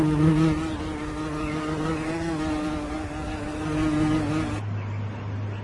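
A steady, pitched buzz that holds one tone for about five seconds and then cuts off suddenly, leaving a fainter low hum.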